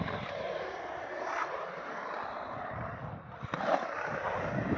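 Skateboard wheels rolling on smooth concrete, a steady rumble that grows heavier near the end as the board carves down a bank, with a couple of sharp clicks along the way.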